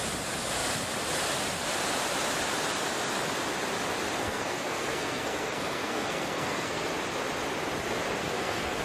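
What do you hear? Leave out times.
Strong wind buffeting the microphone over choppy, wind-whipped water.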